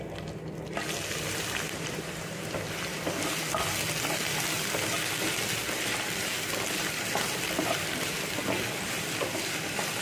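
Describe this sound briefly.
Onion, curry leaves and ginger garlic paste frying in hot oil in a nonstick pan, a steady sizzle.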